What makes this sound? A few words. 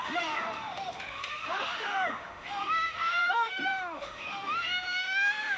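crowd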